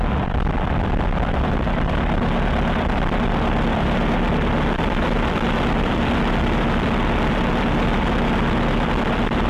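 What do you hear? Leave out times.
Case LA crawler tractor's 6.6-litre four-cylinder engine running steadily, heard close up.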